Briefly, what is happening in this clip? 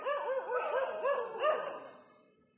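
Dog barking in bouts of quick repeated barks, with short pauses between bouts. A steady high-pitched chirring runs underneath.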